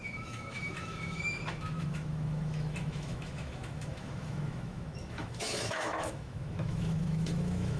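A low, steady mechanical drone that swells twice, under light knocks and handling sounds of dough being cut with a knife and worked by hand on a wooden board, with one louder scrape about five and a half seconds in.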